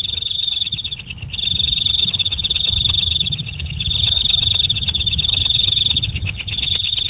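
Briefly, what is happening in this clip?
Green leaf-winged katydid (walang kecek) stridulating.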